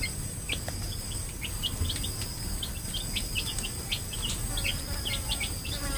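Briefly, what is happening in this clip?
Domestic chicks peeping while they forage.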